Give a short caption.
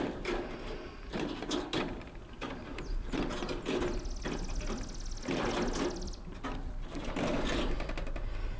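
Roll of welded wire mesh rattling and scraping as it is handled on a plywood board, with irregular metallic clicks and knocks from wire snips working the wire.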